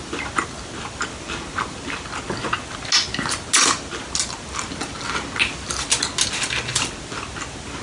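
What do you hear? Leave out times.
Close-miked chewing and biting of a crispy fried taco shell, with irregular sharp crunches and wet mouth sounds.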